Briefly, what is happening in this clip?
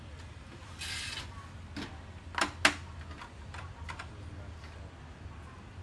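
Plastic clicks and knocks from a laser printer's housing and parts being handled during disassembly: scattered sharp knocks.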